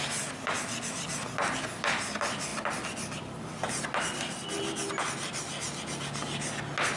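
Handwriting on a writing surface: soft scratchy strokes with a dozen or so irregular sharp taps as each stroke starts and lifts.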